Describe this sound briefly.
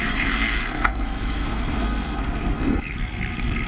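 Wind rumbling on the microphone of a camera carried on a moving bicycle, with tyre and road noise underneath.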